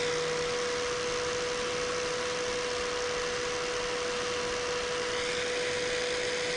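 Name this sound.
angle grinder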